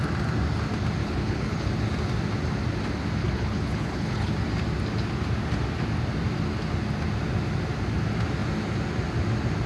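Greyhound coach's diesel engine and road noise heard from inside the passenger cabin: a steady low drone while the bus drives.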